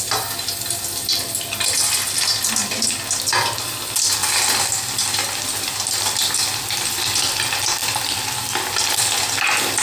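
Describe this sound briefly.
Balls of egg 65 mixture deep-frying in hot oil in a steel kadai: a steady sizzle with scattered pops and crackles.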